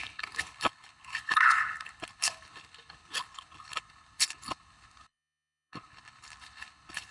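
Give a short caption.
Plastic slime containers being opened and handled: sharp clicks and pops of lids and plastic, with soft crackling between them, coming in irregular bursts with short quiet gaps.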